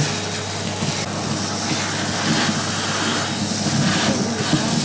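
Vacuum cleaner running steadily, its hose sucking up loose terrarium substrate.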